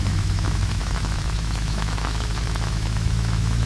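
Steady heavy rain falling on grass, leaves and wet ground, with many separate drop hits, over a constant low rumble of wind.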